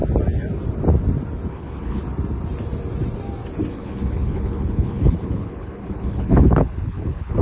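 Fishing reel working while a fish is fought on a bent rod: irregular mechanical clicking and winding over a low rumble, with a louder burst near the end.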